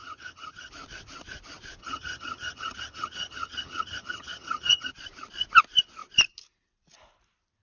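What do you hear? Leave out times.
Bow drill in use.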